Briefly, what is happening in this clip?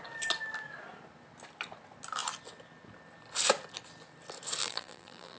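Close-up eating sounds of pancit canton instant noodles: wet chewing, lip smacks and slurps at irregular intervals.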